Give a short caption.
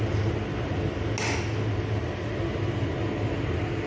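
Pot of milkfish sinigang simmering on a gas stove, a steady low sound, with scattered clinks and knocks of a metal pot and utensils.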